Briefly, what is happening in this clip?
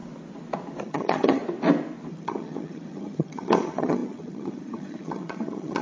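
Hand tools and small parts handled on a workbench during assembly: irregular clicks, taps and knocks.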